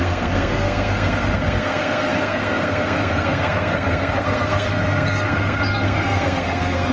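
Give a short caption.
Diesel engines of wheel loaders and a Shantui bulldozer running under load while moving dirt.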